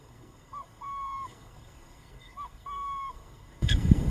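Burrowing owl giving its two-note coo call twice, a short hooked note followed by a longer level hoot. Near the end a steady rushing outdoor background comes in.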